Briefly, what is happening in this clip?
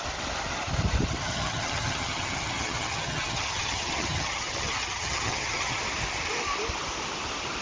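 Steady rush of the Dzhurin waterfall, a 16-metre drop on the Dzhurin river.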